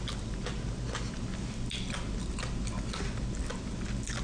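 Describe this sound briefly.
Close-up chewing of a mouthful of raw salad vegetables.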